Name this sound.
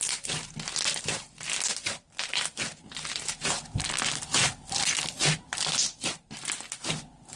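slime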